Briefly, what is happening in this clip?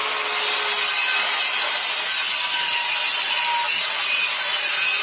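Handheld circular saw cutting through plywood: a loud, steady run of the blade in the wood.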